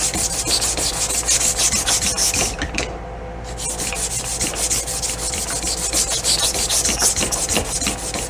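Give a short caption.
An air die grinder whines against a steel gearbox shaft.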